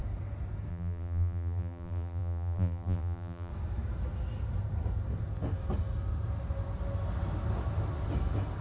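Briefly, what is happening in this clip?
Passenger train running on the rails, heard from inside the carriage: a low rumble with wheels clicking over the track.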